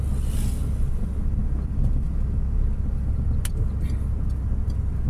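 Steady low engine and road rumble heard from inside the cabin of a moving car with a 1.6-litre 16-valve engine, cruising. One sharp click about three and a half seconds in.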